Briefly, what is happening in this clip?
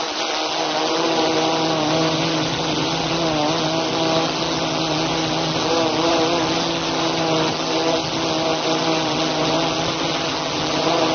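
DJI Inspire 2 quadcopter's propellers and motors running loudly and steadily, a stack of tones drifting slightly in pitch over a hiss.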